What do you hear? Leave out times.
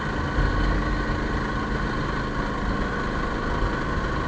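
Motorbike engine running steadily while riding, its even hum over a low rumble of road and wind.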